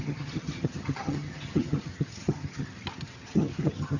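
Irregular soft knocks and thumps, a few per second, from footsteps and a handheld microphone being handled as it is passed to an audience member.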